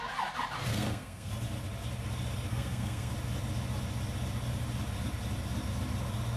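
Pontiac V8 engine cranked by the starter for about a second, catching and settling into a steady idle near 900 rpm. The battery voltage stays below 12 volts while it runs, so the alternator is not charging, which the owner takes as the sign that the alternator is bad.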